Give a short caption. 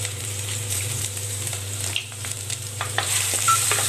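Garlic cloves sizzling in hot sesame oil in a clay pot, over a steady low hum.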